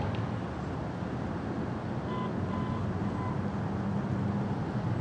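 Steady road traffic noise from a city street: a continuous low rumble of passing vehicles.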